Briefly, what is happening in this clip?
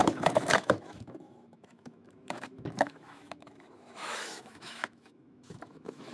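Sealed cardboard shipping case being cut open by hand.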